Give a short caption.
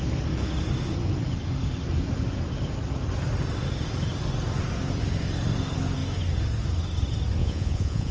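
Outdoor ambience: a steady low rumble with faint, short, high chirps repeating over it.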